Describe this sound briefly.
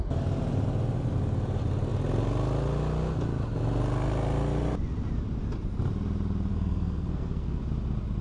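V-twin cruiser motorcycle engine under way. Its pitch rises several times as it pulls through the gears and falls as the bike slows.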